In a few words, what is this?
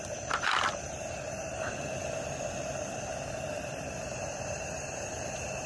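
shaker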